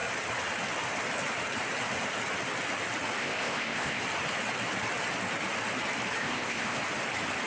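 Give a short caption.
Heavy rain falling onto a flooded street, mixed with floodwater running along it: a steady, unbroken rush of rain and flowing water.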